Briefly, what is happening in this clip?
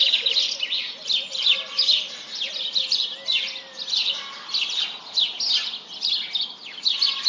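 Several songbirds singing together.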